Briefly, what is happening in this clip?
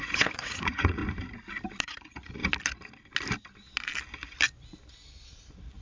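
Handled rope ascender being worked up an arborist's climbing rope: irregular clicks and scraping of the device on the rope.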